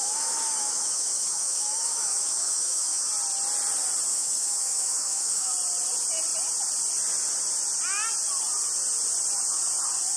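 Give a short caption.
A chorus of cicadas shrilling in a steady, high-pitched, unbroken drone.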